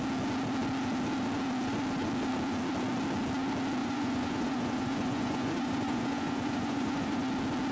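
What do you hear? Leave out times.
Refurbished Saturn V F-1 engine gas generator firing in a hot-fire test: a loud, steady rush of rocket exhaust noise with a strong low drone underneath.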